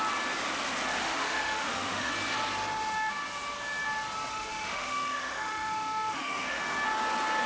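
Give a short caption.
Two-tone sirens of fire turntable ladder trucks, stepping back and forth between a high and a low note. More than one siren sounds out of step with the others, over city traffic noise.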